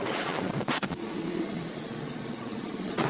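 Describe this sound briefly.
Water spraying from a hose nozzle, hissing and spattering against a motorcycle and the wet concrete floor, rising and falling as the spray moves.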